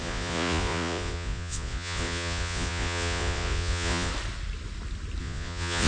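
Sea waves washing onto the shore, the surf swelling and ebbing several times, with wind rumbling on the microphone. A single sharp click about one and a half seconds in.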